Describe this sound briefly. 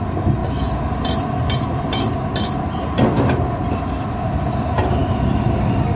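Street ambience: motor traffic running.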